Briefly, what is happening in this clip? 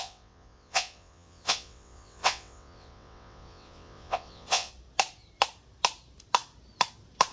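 A series of about twenty sharp chopping blows, each with a brief ring.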